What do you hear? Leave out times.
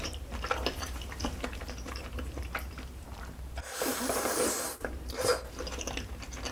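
Close-miked chewing and slurping of noodles in a thick rosé sauce.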